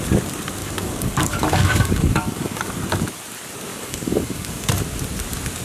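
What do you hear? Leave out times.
Small wood fire crackling under a pile of dry sticks, with the knock and rattle of sticks being laid onto the pile several times.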